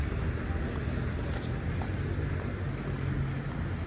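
Busy city street ambience on wet roads: a steady low rumble of traffic and tyres hissing on the wet tarmac, with a few faint ticks.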